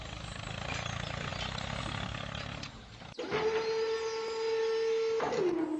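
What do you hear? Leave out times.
Tractor-like engine running steadily.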